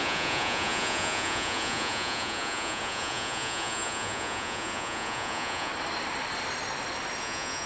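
Diesel passenger train moving off through a station yard: a steady rumble with a thin high whine over it, slowly getting quieter.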